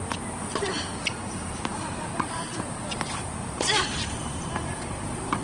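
Tennis balls being struck with rackets and bouncing on an outdoor hard court: a string of sharp pops roughly every half second, the loudest about three and a half seconds in.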